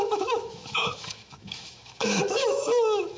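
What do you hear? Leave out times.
People in a council chamber laughing in several short bursts.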